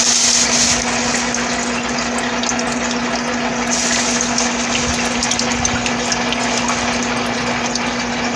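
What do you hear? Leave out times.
Water trickling steadily over the low hum of a small water pump.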